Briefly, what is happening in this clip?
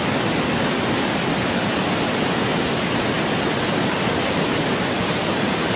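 Waterfall in flood, a wide curtain of water pouring down a rock face into a pool: a steady, loud rush of falling water.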